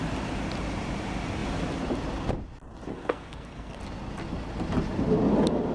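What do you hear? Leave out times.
Ford Transit Custom van doors being handled.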